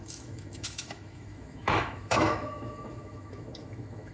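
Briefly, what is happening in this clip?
Kitchen handling sounds while potato wedges in a parchment-lined steel roasting pan are seasoned with spices and olive oil.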